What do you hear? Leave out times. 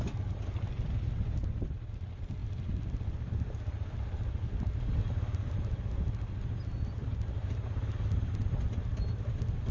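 Side-by-side UTV engine running steadily under way on a dirt track, together with the rumble of the machine moving over the ground.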